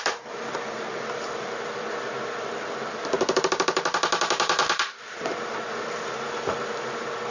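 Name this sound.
hammer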